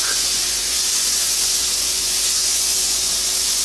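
Pancake batter sizzling in a hot frying pan on a gas stove: a steady high hiss.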